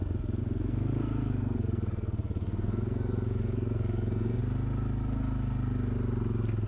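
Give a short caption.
A motor vehicle's engine running on a climb attempt.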